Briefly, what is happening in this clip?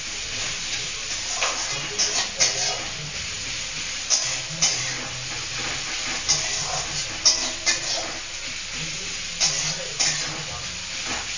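Sliced onions sizzling in hot oil in a kadai.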